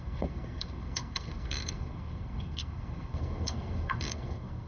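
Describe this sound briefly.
A few sharp, scattered metal clicks and clinks of a wrench on the oil-pan bolts and of loose bolts being handled, over a quiet background.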